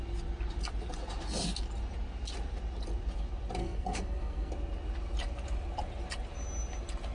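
Chewing with scattered light clicks of stainless steel chopsticks against a stainless steel lunch tin, over a steady low hum.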